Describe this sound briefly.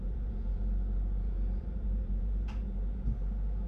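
Steady low rumble and hum of a flameworking bench with the glassworking torch burning.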